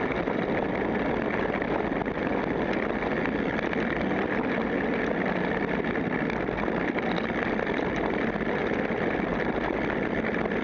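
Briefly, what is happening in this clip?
Steady rushing noise of a bike rolling fast down a dirt trail: wind on the microphone mixed with the tyres' rumble over the ground.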